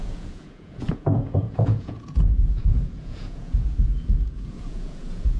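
Dull, irregular low thumps with a few light clicks near the start, from footsteps and the handheld camera being moved about.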